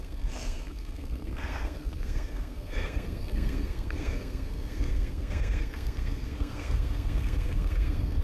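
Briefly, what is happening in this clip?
Intense Recluse mountain bike riding down dirt singletrack: a steady low rumble of wind on the microphone and tyres on dirt, with scattered clicks and rattles from bumps in the trail.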